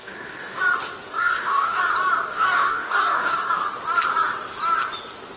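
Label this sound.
bird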